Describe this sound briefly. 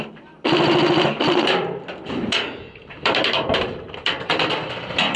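Airsoft guns firing, in bursts of rapid full-auto clatter and scattered single snaps.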